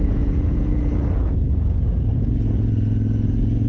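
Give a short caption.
KTM 950 Super Enduro's V-twin engine running under way, its revs rising and falling as the rider accelerates, shifts and rolls off. A clattering rattle runs along with it.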